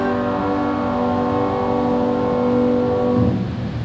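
Final chord of a hymn held steadily, with several notes sounding together, then ending about three and a half seconds in.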